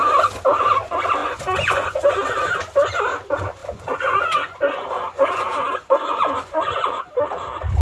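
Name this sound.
guinea pig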